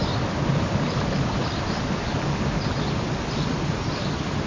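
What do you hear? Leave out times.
Steady rushing hiss of steam venting from volcanic fumaroles and hot springs.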